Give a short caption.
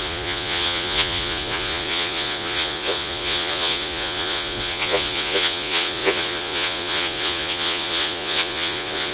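Sliced beef sizzling as it dry-roasts in a stainless steel frying pan, its moisture cooking off, with scattered taps and scrapes of a wooden spatula stirring it. A steady hum runs underneath.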